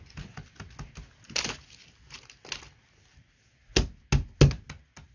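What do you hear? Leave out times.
Fidget toys being handled and set down.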